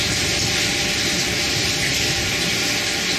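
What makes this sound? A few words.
room tone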